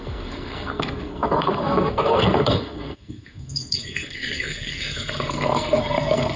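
Red wine poured from a bottle into a stemmed glass, liquid splashing into the glass. Before that, irregular handling clicks and rustles break off suddenly about two and a half seconds in.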